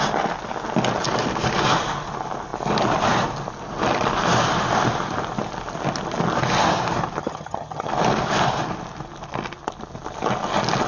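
Hands scooping and sifting a heap of dry, crumbled soap: crunchy rustling and crackling as the small hard pieces grind together and patter back down through the fingers. It comes in waves that swell and fade every second or two.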